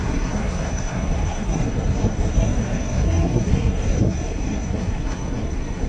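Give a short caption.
A ship's engines droning steadily, heard from the open deck under a broad wash of wind and water noise.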